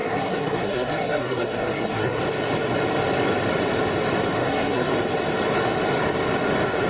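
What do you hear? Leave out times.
Railway locomotive running with a steady drone.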